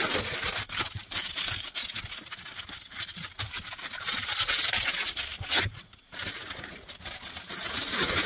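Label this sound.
window covers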